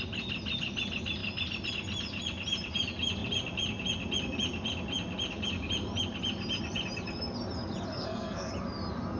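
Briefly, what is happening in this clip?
Dawn chorus of many birds chirping and calling.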